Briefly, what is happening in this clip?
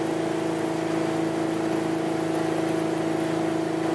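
Tow boat's engine running at a steady speed, an even hum that holds one pitch, over the rush of water from the wake.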